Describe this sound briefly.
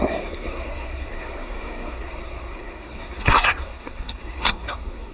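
Muffled underwater sound heard through a waterproof camera housing.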